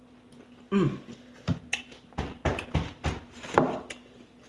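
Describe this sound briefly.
Close-up eating sounds of someone chewing fried chicken.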